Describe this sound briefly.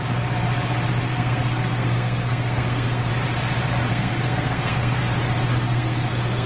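A boat's engine and fire pump running with a steady low drone while the water cannon sprays, with a constant hiss over it.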